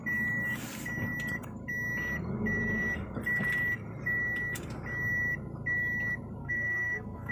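Car's reversing beeper sounding an evenly repeating high beep, about one and a half a second, while the car is in reverse. The engine runs low underneath, heard from inside the cabin.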